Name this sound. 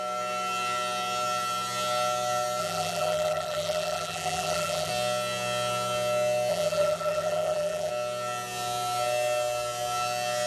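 warning siren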